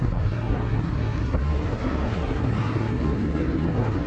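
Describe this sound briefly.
Motorcycle engine running at road speed.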